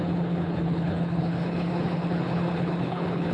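Komatsu 450 excavator's diesel engine running steadily under heavy load as it strains to lift a bogged-down tipper truck with its bucket.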